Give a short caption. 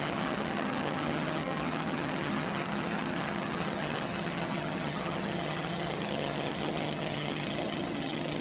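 Scania R580 truck's V8 diesel engine pulling a lowboy trailer loaded with a 60-ton Komatsu D375A bulldozer at low speed.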